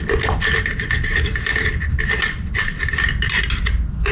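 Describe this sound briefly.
Hand screwdriver turning screws into a chainsaw's metal muffler: irregular small metallic clicks, clinks and scrapes as the muffler is fastened back onto the Husqvarna 455 Rancher.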